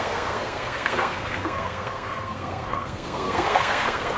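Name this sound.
waves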